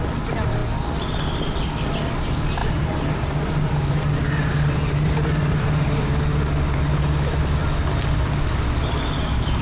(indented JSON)
{
  "title": "Eintritt ins Marzilibad",
  "date": "2011-06-10 13:45:00",
  "description": "Marzilibad, Eintritt gratis, jedoch Kästchengebühr, Bärndütsch der langsamste Dialakt der Schweiz",
  "latitude": "46.94",
  "longitude": "7.44",
  "altitude": "507",
  "timezone": "Europe/Zurich"
}